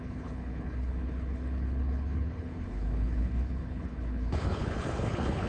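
Cab interior of a Nikola hydrogen fuel-cell electric semi truck accelerating: a low road and drivetrain rumble with a steady hum, slowly growing louder. About four and a half seconds in it switches abruptly to the truck heard from outside, a broader rush of tyre and wind noise with a few thumps.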